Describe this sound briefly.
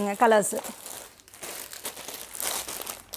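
Clear plastic garment bags crinkling and crackling as plastic-wrapped children's clothes are handled and moved about.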